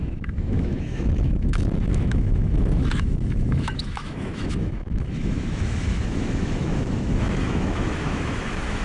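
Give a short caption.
Wind of flight buffeting an action camera's microphone on a tandem paraglider, a steady low rumble.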